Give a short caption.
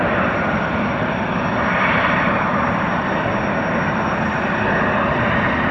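A jetfoil's gas turbine engines running steadily while the craft moves slowly hullborne with its forward foil raised clear of the water.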